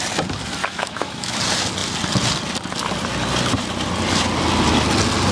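Thin plastic bags crinkling and rustling as bottles are packed into them, with a few light clicks of handling. A motorbike engine grows louder over the last couple of seconds.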